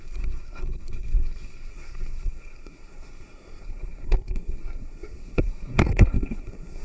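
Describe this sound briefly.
An eFoil board under way at low speed: water rumbling and sloshing around the board, with a steady whine from its electric motor and a few sharp knocks.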